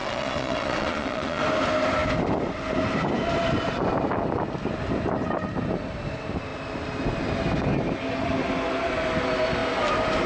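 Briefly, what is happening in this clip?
Munich S-Bahn electric multiple unit running past and away.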